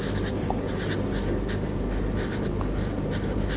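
Marker pen writing on paper: faint, short scratchy strokes as words are written out, over a low steady hum.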